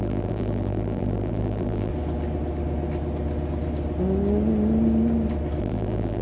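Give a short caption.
Steady machine hum made of several steady tones, like a room's air conditioning or an appliance running.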